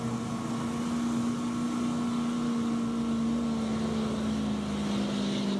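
Ford Super Duty pickup's diesel engine running hard under load as it drags a weight-transfer pulling sled over dirt. It is a steady drone whose pitch sags slightly about three and a half seconds in, as the engine is dragged down by the sled.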